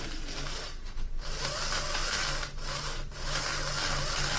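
Small electric motor of a Lima model tank locomotive's chassis running under power on test track, a steady buzzing whirr with a low hum beneath it, dipping briefly a few times; the mechanism runs fine.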